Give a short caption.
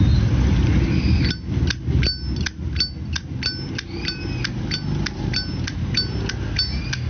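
A Zippo windproof lighter's hinged lid flipped open and snapped shut over and over.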